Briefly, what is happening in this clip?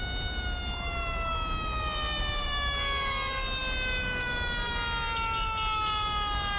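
Fire engine siren wailing over a low rumble.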